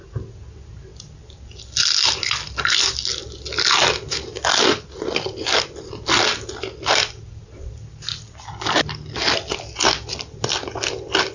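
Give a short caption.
Close-miked crunching bites and chewing of crispy battered fried chicken.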